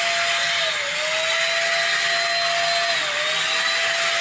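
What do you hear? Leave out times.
Multipro ESP-800JY electric paint spray gun running while spraying wall paint, a steady motor whine with a hiss of spray.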